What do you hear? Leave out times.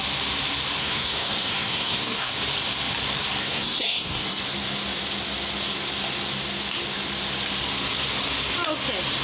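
Meatballs frying in sunflower oil in a shallow pan, a steady sizzle that runs on without a break.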